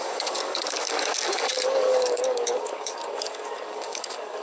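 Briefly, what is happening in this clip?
Scattered light metal clicks, taps and rattles as the sheet-metal dash shroud of a Mitsubishi S370 tractor is worked loose and lifted off.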